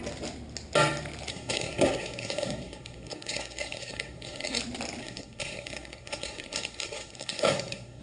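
Small clear plastic packets of fishing tackle crinkling and rustling in the hands, in irregular crackles with louder ones a little over half a second in, about two seconds in, and near the end.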